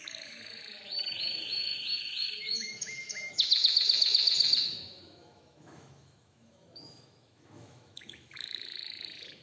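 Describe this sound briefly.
A domestic canary in breeding-condition excitement singing: phrases of clear whistled notes alternating with fast rattling trills, broken by short pauses.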